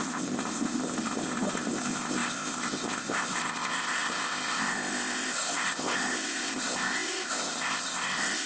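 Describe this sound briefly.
The 49cc two-stroke pocket-bike engine of a homemade 1/5-scale RC buggy runs steadily.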